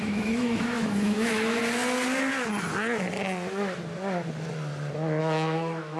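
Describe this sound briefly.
Peugeot 208 rally cars' engines revving hard as the cars accelerate away through a bend, the pitch climbing and dropping again and again with gear changes.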